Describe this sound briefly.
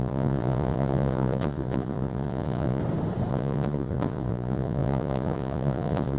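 Aerial fireworks shells bursting in a display.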